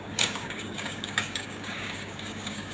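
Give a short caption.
Wire whisk stirring melted chocolate and milk in a large stainless-steel pot while butter melts into it, the metal wires scraping and clicking against the pot at irregular moments.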